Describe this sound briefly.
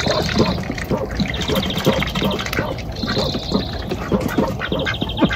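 Ducks feeding around a water tub: a steady patter of soft pecking and dabbling clicks.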